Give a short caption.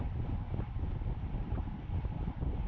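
Heavy wind buffeting the microphone of a camera riding on a racing bicycle at speed, with a steady hum running through it.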